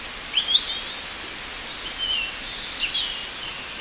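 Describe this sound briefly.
Songbirds chirping and trilling, many short high calls overlapping one another, over a faint steady hiss.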